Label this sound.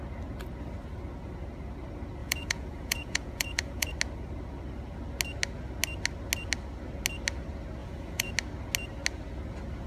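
button clicks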